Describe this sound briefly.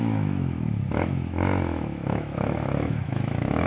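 Off-road dirt bike engine revving hard again and again, its pitch rising and falling with the throttle.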